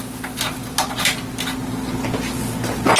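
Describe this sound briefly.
Bosch cordless drill-driver whirring on a screw in a metal amplifier chassis.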